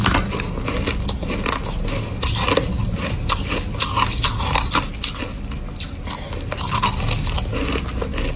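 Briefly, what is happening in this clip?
Crushed ice being bitten and chewed: many sharp, irregular crunches in quick succession.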